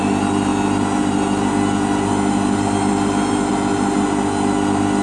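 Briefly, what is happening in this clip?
Arçelik 5083 front-loading washing machine spinning its drum in an intermediate spin.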